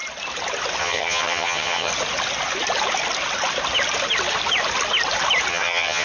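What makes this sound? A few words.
river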